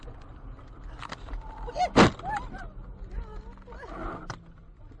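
A single loud, sharp bang inside a car cabin about one and a half seconds in as the car loses control and heads off a snowy road, with a person's short cries around it. A brief rushing noise follows near the end.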